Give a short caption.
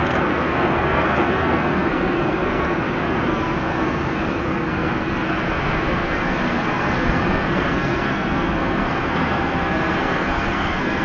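Boeing 747-8's four GEnx jet engines running at idle as the airliner taxis.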